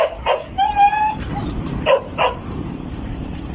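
A dog barking, two quick barks near the start and two more about one and a half seconds in, with one drawn-out yelp about half a second in.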